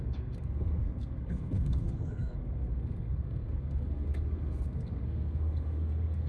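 A car driving at motorway speed, heard from inside the cabin: a steady low rumble of road and engine noise, with a brief louder bump about one and a half seconds in.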